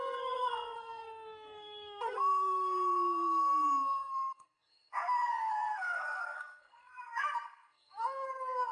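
Dogs howling: long overlapping howls, one sliding slowly down in pitch while another holds a steady note, then a brief pause about halfway and several more shorter howls.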